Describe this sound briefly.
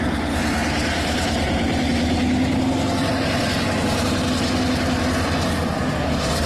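Escanaba & Lake Superior diesel locomotive No. 400 rolling slowly past, its engine running steadily.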